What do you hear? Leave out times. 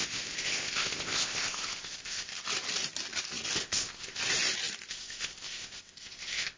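Baking parchment paper being handled, crinkling and rustling loudly with tearing sounds.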